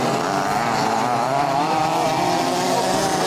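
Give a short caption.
Several large-scale RC Baja buggies' small two-stroke petrol engines buzzing at once, their pitch rising and falling with the throttle as they race.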